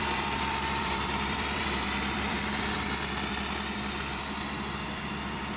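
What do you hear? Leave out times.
Ford 7740SL tractor's 5.0 L four-cylinder diesel engine running steadily at low speed as the tractor drives and turns.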